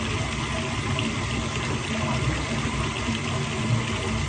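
Shower water running steadily into a bathtub, an even rushing hiss.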